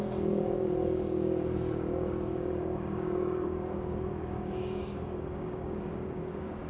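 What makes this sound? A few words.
vehicle engine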